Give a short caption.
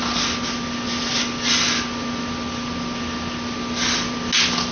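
Pastel and charcoal sticks scratching and rubbing across brown paper in irregular strokes of varying length, over a steady hum.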